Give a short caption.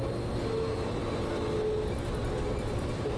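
Interior ride noise of a 2003 New Flyer DE40LF diesel-electric hybrid bus: the Cummins ISB diesel running with a steady low hum under the whine of the Allison EP40 hybrid drive.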